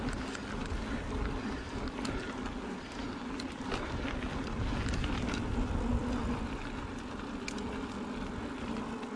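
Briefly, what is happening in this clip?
Mountain bike rolling fast down a dirt trail: tyres running over the dirt with a steady noisy hum, and frequent clicks and rattles from the bike over bumps.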